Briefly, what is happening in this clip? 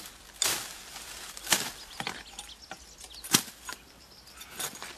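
A hand blade chopping through weeds and ferns.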